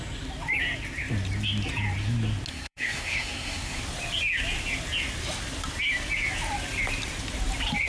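Small birds chirping repeatedly in the background, short high calls coming every half second or so. A brief low hum sounds about a second in.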